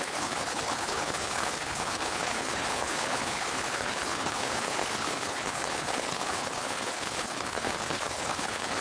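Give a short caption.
Steady rain falling on open water, a dense, even patter of drops hitting the surface.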